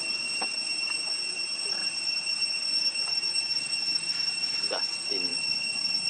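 Steady high-pitched insect drone of several held tones, with a few short squeaks over it, the clearest about four and a half seconds in.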